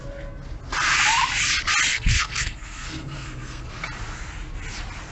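A cloth rubbing chalk off a chalkboard in quick wiping strokes, loudest for a second or two about a second in, then fainter strokes. A soft knock comes midway.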